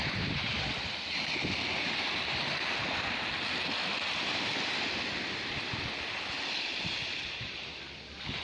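Sea waves washing in and out, surging a couple of times and easing near the end, with wind buffeting the microphone.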